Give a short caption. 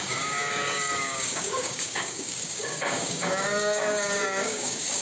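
Ewes bleating in a pen.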